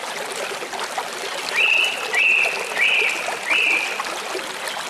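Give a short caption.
Recorded nature ambience: a steady stream of running water.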